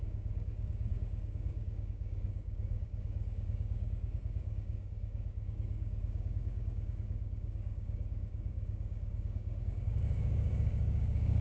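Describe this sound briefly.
Motorcycle engine running on the move, heard from the bike itself.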